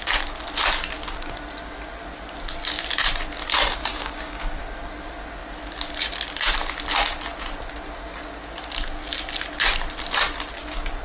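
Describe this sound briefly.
Foil trading-card packs being torn open one after another.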